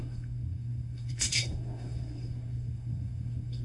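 A dog-training clicker clicking once, a short sharp click about one and a half seconds in, marking the dog's acceptance of being touched in handling training. A faint steady low hum runs underneath.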